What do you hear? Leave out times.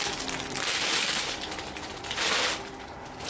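Plastic bags crinkling in several bursts as bundles of braiding hair are pulled out of their packaging.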